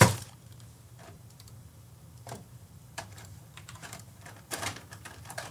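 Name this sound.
keyboard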